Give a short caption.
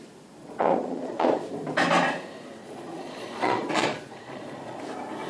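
Pool balls clacking: a series of about seven sharp, separate knocks of ball on ball and ball on table.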